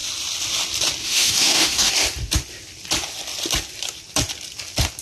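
Footsteps crunching on dry leaves and loose soil, a step about every half second, after a rustling scrape in the first couple of seconds.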